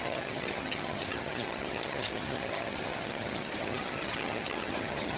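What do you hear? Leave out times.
Heavy rain falling steadily, with many individual drops landing nearby as sharp ticks over the even hiss of the downpour.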